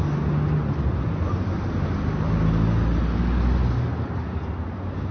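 Road traffic on a busy city avenue: a vehicle's engine hums close by and fades away about three and a half seconds in, leaving lighter traffic noise.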